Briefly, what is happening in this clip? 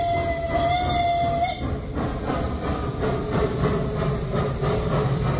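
Narrow-gauge forestry steam locomotive starting off.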